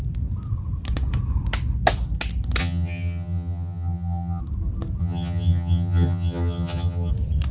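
Small wood-and-bark campfire crackling, with irregular sharp pops over a steady low rumble.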